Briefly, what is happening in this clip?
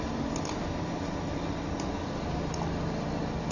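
Clicks from a computer keyboard and mouse.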